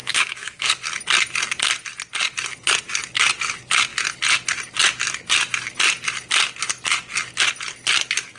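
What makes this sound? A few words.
pepper mill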